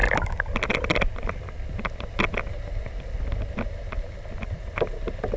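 Sea water around a submerged camera: a muffled low rumble with a loud knock at the start, a quick run of clicks about half a second in, and scattered ticks after that.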